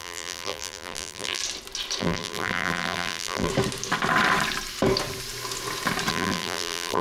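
Diced carrots and onion tipped from a wooden cutting board into melted butter in an Instant Pot's steel inner pot on sauté mode: a few sharp knocks as the board and vegetables strike the pot, and sizzling as the vegetables hit the hot butter, starting about one and a half seconds in.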